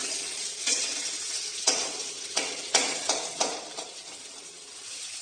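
Sliced onion, green chilli and garlic sizzling in oil in a kadhai, oil the cook thinks has got very hot, while a metal spatula stirs them, scraping and knocking against the pan several times about two to three and a half seconds in.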